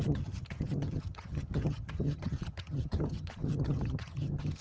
Sound effects > Human sounds and actions
Running on the ground